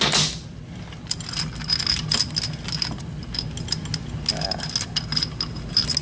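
Steel roller chain and sprocket parts of a Kawasaki Mule 3010 transmission clinking and rattling as the reverse chain is worked off its sprockets and laid down: many small irregular metallic clicks over a low steady hum.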